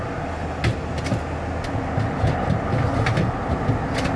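Scattered plastic clicks and knocks as a NutriBullet cup is seated and twisted onto its motor base, over a steady low hum.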